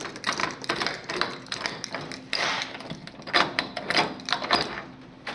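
Snack vending machine's door lock and handle being worked and the door pulled open: an irregular run of metallic clicks, rattles and knocks.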